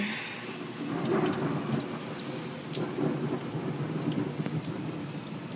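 Heavy rain pouring down steadily, with a low rumble of thunder under it. It opens with a sudden loud noise that falls quickly in pitch.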